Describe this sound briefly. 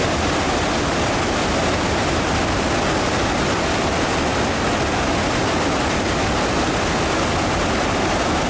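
Victoria Falls, the Zambezi River pouring over the gorge at heavy flow: a loud, steady, unbroken rush of water.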